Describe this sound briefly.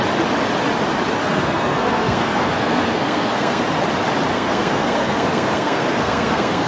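River rapid rushing, a steady roar of white water.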